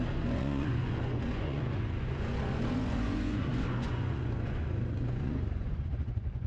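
CFMoto 850 ATV's V-twin engine revving up and down repeatedly under throttle. It drops to a lower, pulsing run about five and a half seconds in.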